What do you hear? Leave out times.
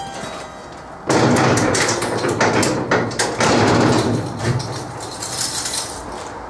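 Heavy steel door rattling and clanking as it is handled.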